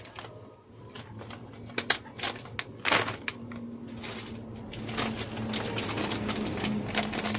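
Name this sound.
plastic packaging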